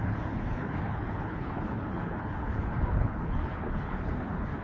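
Wind rumbling on the microphone in open air: a steady low rush, with one brief louder buffet about three seconds in.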